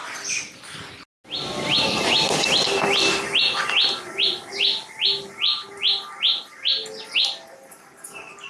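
High, rising chirping calls repeated evenly about three times a second for several seconds, then fainter, quicker chirps near the end.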